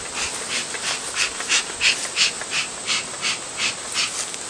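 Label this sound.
bee smoker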